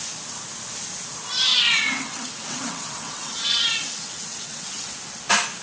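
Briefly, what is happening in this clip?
A kitten meowing repeatedly.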